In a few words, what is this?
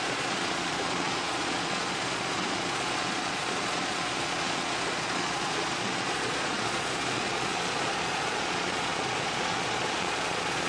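engine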